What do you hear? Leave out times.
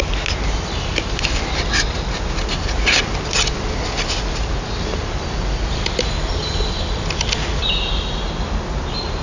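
A knife blade carving a wooden bow-drill fire board: sparse, faint clicks and short cuts as the notch is cut into the wood.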